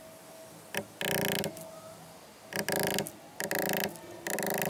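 Claw hammer driving galvanized roofing nails through a thin cement board strip into the wood frame: a regular series of ringing blows a little under a second apart, starting about a second in.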